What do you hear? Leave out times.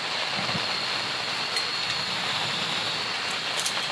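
Steady rain falling on the tent, a constant hiss.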